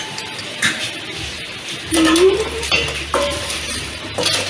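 Metal slotted skimmer and spatula clinking and scraping against a steel wok as fried potato strips are lifted out of hot oil, a few sharp clinks over faint oil sizzle. A short rising tone about two seconds in is the loudest moment.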